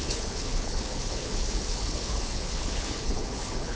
Behind Hart Street, Edinburgh, Edinburgh, UK - Watering the gardens behind the house where Catherine Hogarth was born
This is the sound of a small, green enclave behind the houses of Hart Street. The land is bordered on all sides by tall, Georgian buildings, and divided up into individual gardens. I was on the trail of Catherine Hogarth - the woman who later became Catherine Dickens when she married Charles Dickens - when I found this little patch of green. Catherine was born at 8 Hart Street but, as we learned from a knowledgeable resident, all the houses on the even numbered side of this street were joined together to form a hotel, then divided up again into private residencies, so "Number 8" no longer exists! In trying to hear where Catherine played or grew up as a young girl, the atmosphere of this small green patch and the general ambience of the street is the closest I may get.
22 March 2016